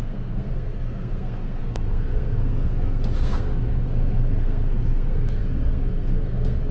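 A steady low hum, with a few light clicks and a short hiss about halfway through as plastic pump bottles of shampoo and body soap are handled.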